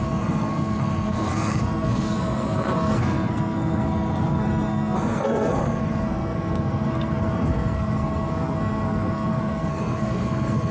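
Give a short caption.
Trumpf TruBend 3180 CNC press brake powered up and running.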